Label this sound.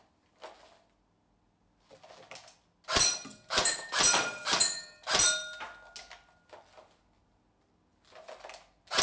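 airsoft gun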